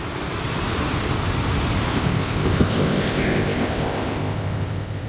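Sea waves washing onto the shore, with wind: a rushing swell that builds over the first few seconds and fades away about four and a half seconds in.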